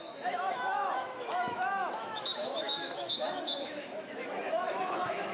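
Voices of spectators and players shouting and calling over one another at a water polo game. Short high whistle blasts cut through: one brief blast at the start, then a quick run of several about two to three and a half seconds in.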